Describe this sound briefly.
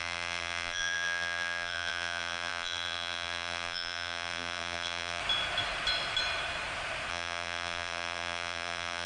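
A row of small hanging bells rung one after another, each giving a clear tone that rings on and fades.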